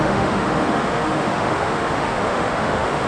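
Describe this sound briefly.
Rushing water of a clear mountain river running over a rocky bed and rapids, a steady, even rush.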